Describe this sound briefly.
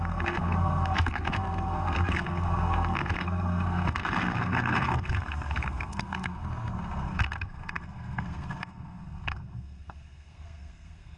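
Boat's outboard motor running hard, with water slapping and spraying against the hull, as the boat is driven up a shallow river mouth and beached on the sand at low tide.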